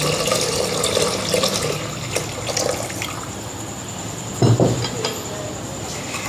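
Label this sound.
liquid pouring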